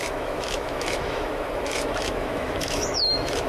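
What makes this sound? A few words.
bird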